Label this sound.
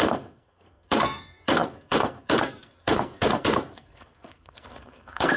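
handgun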